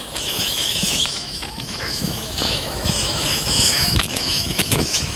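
Aerosol can of Axe body spray hissing in a long, continuous spray, with a few faint clicks; a voice cuts in near the end.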